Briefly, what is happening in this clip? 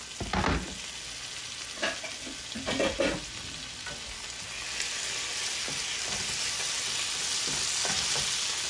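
Crumbled tofu sizzling as it fries in a non-stick pan of onion-tomato sauce, stirred and scraped with a wooden spatula.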